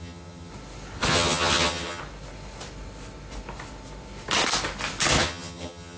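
Short rustling and handling noises from hands working at a kitchen counter while shredded mozzarella is scattered over a pizza and its plastic bag and containers are handled: one burst about a second in and two quick ones past the middle.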